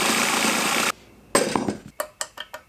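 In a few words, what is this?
reciprocating saw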